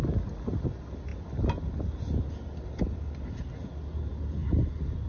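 Low rumble that comes and goes, with a few sharp metal clicks as a new U-joint is fitted into a truck driveshaft yoke.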